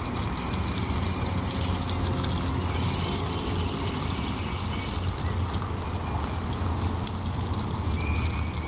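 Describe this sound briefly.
Woodland ambience.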